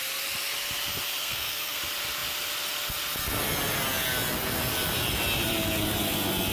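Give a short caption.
Power cutting tool slicing through the car's sheet-metal cowl.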